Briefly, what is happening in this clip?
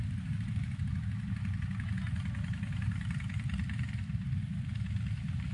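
Steady low rumble of a moving vehicle: engine and road noise.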